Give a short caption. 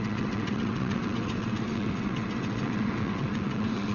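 Steady low machine hum, with fast, faint scratchy ticking from a stiff brush dabbing and scrubbing weathering colour onto a plastic model's surface.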